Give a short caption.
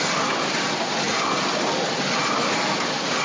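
Vertical packaging machine with a multihead weigher running and bagging product.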